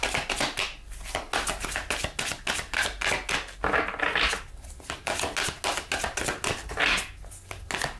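A deck of tarot cards being shuffled by hand: a dense, irregular run of quick clicks and soft taps as the cards slide and knock against each other.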